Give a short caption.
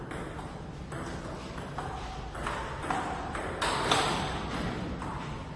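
Table tennis rally.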